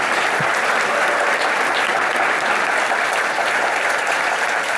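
Large audience applauding steadily, a dense patter of many hands, dying down near the end.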